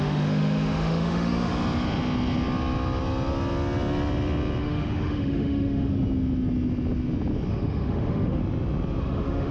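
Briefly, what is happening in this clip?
Aprilia RSV4 1100 Factory V4 engine heard onboard at speed.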